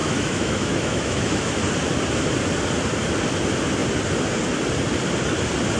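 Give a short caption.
Loud, steady rush of churning river water with wind buffeting the microphone.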